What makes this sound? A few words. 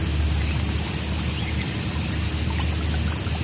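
fishing cast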